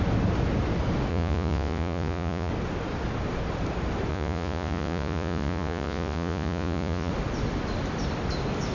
Vallée des Traouiero, Trégastel, France - Wind in the trees leaves [Valley Traouïero]
Le vent passant dans les arbres de la vallée. près du vielle arbre bizarre.
The wind passing through the trees of the valley. near the weird old tree.
April 2019.